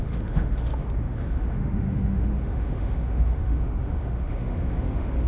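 Steady low rumble of outdoor parking-lot noise, with a few faint clicks and rattles.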